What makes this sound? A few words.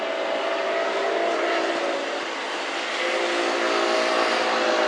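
engine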